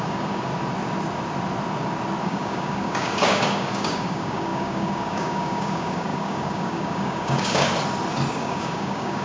two slide projectors at work in an exhibition, and the soundtrack of a video
(PCM D-50)
2 September 2012, 15:00